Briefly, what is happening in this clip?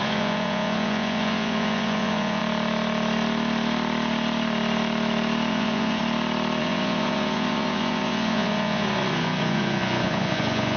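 The minibike's 225 cc single-cylinder engine running on the stand.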